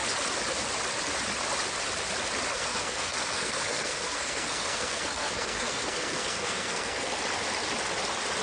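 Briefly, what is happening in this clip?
Muddy creek water rushing and churning over rocks in a steady rush.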